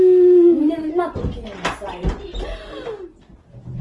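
A young woman's loud, drawn-out wail of pretended menstrual-cramp pain, held on one pitch for almost a second, then breaking into shorter moaning, crying sounds that fade near the end.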